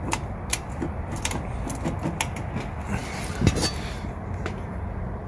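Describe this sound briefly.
Scattered small clicks and taps of plastic and metal as a two-pole main breaker is handled and pressed onto the bus of a breaker panel.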